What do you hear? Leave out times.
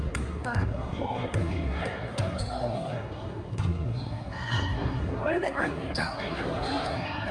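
A basketball bouncing on a hardwood gym court during play, with repeated sharp bounces throughout. Indistinct voices of players and spectators carry in the gym.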